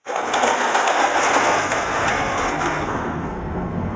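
Metal roller shutter rattling as it rolls: a dense clattering rattle that starts suddenly and dies down near the end.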